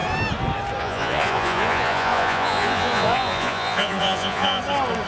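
Spectators' chatter: many voices talking over one another in a crowd, with no one voice standing out.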